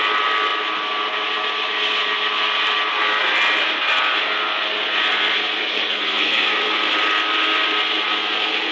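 Small engine-driven gardening machine running steadily and loudly, a constant hum under a dense whirring noise.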